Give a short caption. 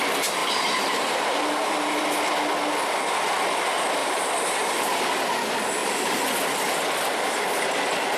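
Indian Railways electric multiple-unit local train passing close at speed.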